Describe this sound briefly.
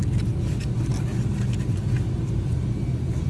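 Plastic wiring-harness clips being pulled free on an engine's valve cover: a few light clicks and rattles over a steady low hum.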